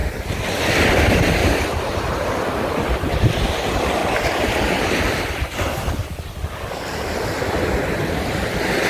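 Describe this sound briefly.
Small sea waves breaking and washing up a sandy beach.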